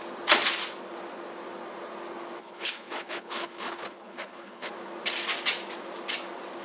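A few sharp light taps and knocks as raw spiced chicken strips are laid onto a paper-lined baking sheet, the loudest about half a second in and a small cluster near the end, over a steady faint hum.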